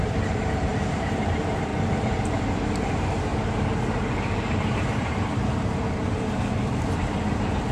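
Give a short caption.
Cruise ship's engines giving a steady low drone with several held hums as the liner passes.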